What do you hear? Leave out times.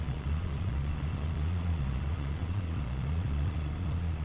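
Light aircraft's engine idling with the propeller turning, heard from inside the cockpit during the landing rollout; a steady low hum.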